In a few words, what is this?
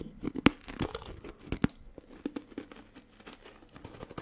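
biscuit eating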